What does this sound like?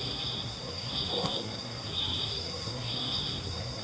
Soundscapes > Urban
The colonial town of Santa Lucia was founded in the 16th century and is famous for its traditional silver filigree jewelry craftsmanship.